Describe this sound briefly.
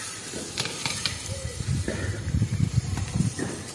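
Crows cawing.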